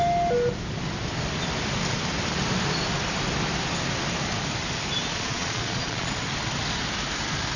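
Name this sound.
level crossing alarm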